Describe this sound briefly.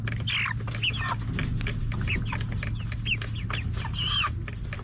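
A flock of Jumbo Cornish Cross broiler chickens, about six weeks old, clucking and peeping in many short scattered calls over a low, steady hum.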